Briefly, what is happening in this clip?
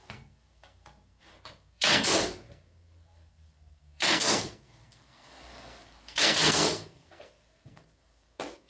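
Sharp wooden knocks from 3/4-inch MDF panels of a subwoofer box being fitted and pressed together. Two light knocks come early.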